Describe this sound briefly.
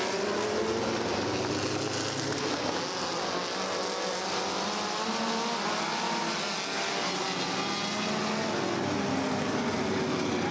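A pack of midget race cars racing on a dirt oval, many engines revving at once, their pitches rising and falling and overlapping as the cars go round.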